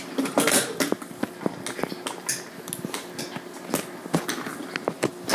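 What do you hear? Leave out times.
Toy train cars being handled and set down on a wooden tabletop: irregular small clicks and knocks of the cars' wheels and bodies.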